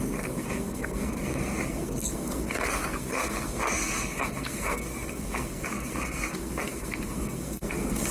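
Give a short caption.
A person chewing crunchy honey mustard onion sticks, a sesame-stick-style snack: quiet, irregular crunches.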